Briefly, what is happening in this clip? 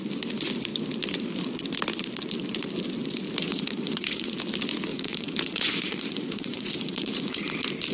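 A fine brush dabbing and scratching on watercolour paper.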